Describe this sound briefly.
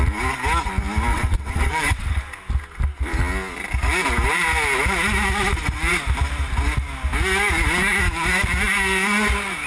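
2011 Yamaha YZ125's two-stroke single-cylinder engine being ridden hard, its pitch climbing and falling over and over as the rider works the throttle and gears.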